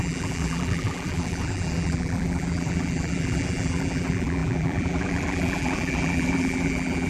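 Steady road traffic noise with motorcycle engines running past, and a faint high whine that grows stronger near the end.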